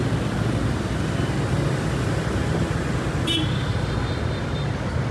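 Steady rumble of city traffic, scooter and car engines and road noise, heard from a motorbike riding among them, with a short high-pitched beep about three and a half seconds in.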